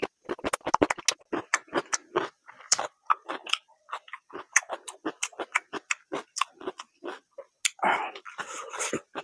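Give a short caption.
Close-miked chewing of raw cucumber slices.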